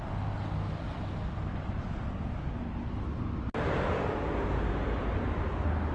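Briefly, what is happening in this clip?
Steady road traffic noise from cars passing on a highway.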